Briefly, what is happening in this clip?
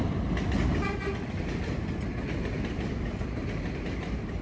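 New York City Subway Flushing Line (7) train of R188 cars running through an elevated station, a loud, steady rumble of wheels on rail.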